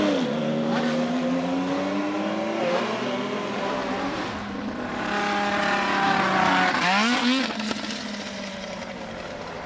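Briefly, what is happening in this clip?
1979 Renault RS10 Formula 1 car's 1.5-litre twin-turbo Gordini-Renault V6 accelerating hard on several runs past, its pitch climbing through each gear and dropping sharply at the shifts and lifts.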